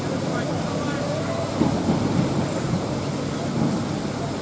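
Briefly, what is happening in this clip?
Steady wind rumble on the microphone.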